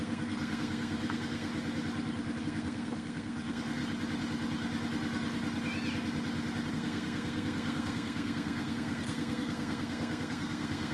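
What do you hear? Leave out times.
A small engine idling steadily, a low hum with a fast even pulse that never changes in speed or loudness.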